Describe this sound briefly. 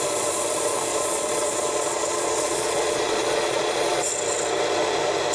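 A homemade wood lathe runs with its motor humming steadily, while a small hand-held abrasive is pressed against the spinning turned wood. The contact gives a continuous rasping rub that shifts a little as the pressure and position change.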